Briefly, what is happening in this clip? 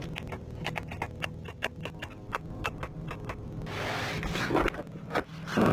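A run of small sharp clicks from cabin switches and controls in a Mercedes-Benz GLB 200 being worked by hand, over a low steady hum.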